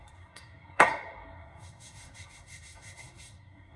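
A single sharp knock about half a second in, a glass perfume bottle set down on a hard tabletop. Then for about a second and a half comes a quick, even run of dry scratchy ticks, about seven a second, from handling.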